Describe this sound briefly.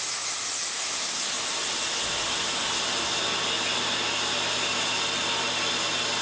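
North Borneo Railway's steam locomotive, a Vulcan Foundry 2-6-2 tank engine, standing at the platform and blowing off steam in a loud, steady hiss.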